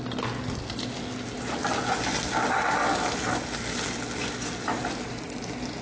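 Small onions sizzling in olive oil and honey in a stainless steel pan as they glaze and caramelize, stirred and scraped with a silicone spatula. The sizzle swells about one and a half seconds in, and there are a couple of light taps of the spatula on the pan.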